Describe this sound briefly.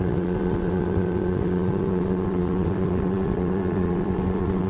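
Motorboat engine running steadily under way.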